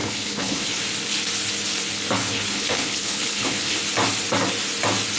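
Onions and cumin frying in oil in a white nonstick pan, a steady sizzle, as a black spatula stirs in freshly added ginger, green chilli and garlic paste, scraping across the pan every half second or so.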